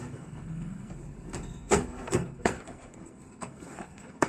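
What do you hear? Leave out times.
An SMPS power supply unit being pushed and slid into a steel computer cabinet.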